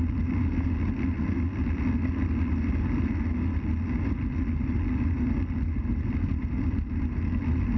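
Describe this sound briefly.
Steady rush of wind buffeting a bike-mounted camera's microphone on a moving bicycle, mixed with tyre noise rolling on asphalt.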